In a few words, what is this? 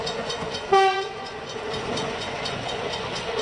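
railcar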